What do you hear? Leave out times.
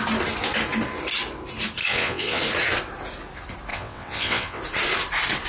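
Bicycle tyre being worked back onto its rim by gloved hands: scuffing of glove and rubber against the wheel, with scattered clicks and knocks.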